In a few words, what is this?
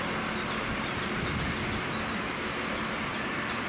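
train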